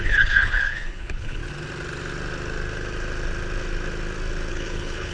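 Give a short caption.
Go-kart engine running under throttle, heard from the driver's seat with heavy wind rumble on the microphone; the engine note climbs slowly as the kart gathers speed on the straights.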